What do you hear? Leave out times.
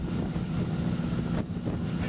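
Motorboat engine running steadily at towing speed, heard from on board, with wind buffeting the microphone and water rushing past.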